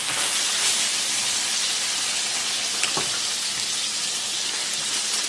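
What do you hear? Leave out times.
Meat frying with a steady sizzle.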